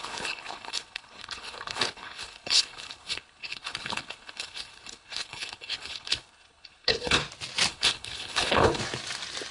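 Plastic mailer bag crinkling and rustling as it is cut open with scissors and pulled apart by hand, with louder bursts of crinkling in the last few seconds.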